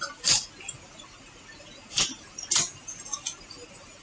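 Chopsticks clicking against a small glass dish: four sharp taps, two about half a second apart near the start and two more a bit over two seconds in.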